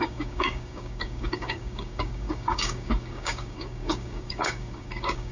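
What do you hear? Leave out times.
A person chewing a soft blueberry-topped waffle close to the microphone.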